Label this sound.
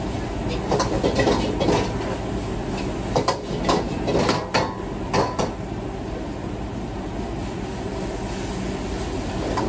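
wok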